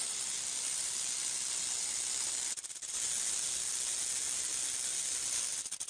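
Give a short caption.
Rattlesnake buzzing its tail rattle.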